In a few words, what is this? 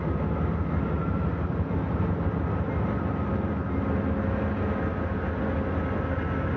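diesel locomotive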